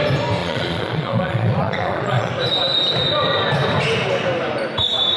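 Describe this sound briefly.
Basketballs bouncing on a hardwood gym floor during a game, with indistinct voices of players and spectators echoing in a large hall. A few brief high squeaks cut through now and then.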